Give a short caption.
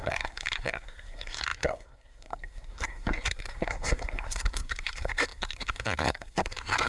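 Seawater sloshing and gurgling around a camera at and below the surface.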